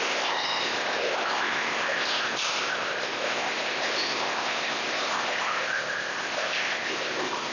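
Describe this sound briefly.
Bottle filling and capping line for edible oil running: a steady mechanical clatter of conveyors and empty plastic bottles, with occasional sharper clanks.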